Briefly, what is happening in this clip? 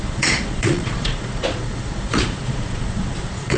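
About five sharp, separate taps and clicks at irregular intervals, from a stylus working the pen-annotation tools on a computer screen.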